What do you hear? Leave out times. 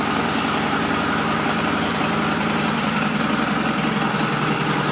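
2000 Honda Magna's 750 cc V-four engine idling steadily through aftermarket exhaust pipes.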